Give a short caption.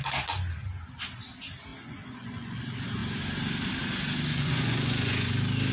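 Steady high-pitched insect chirring in the background.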